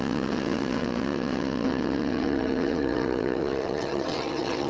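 Outboard motor of a small aluminium dinghy running steadily at speed, with a slight change in pitch near the end.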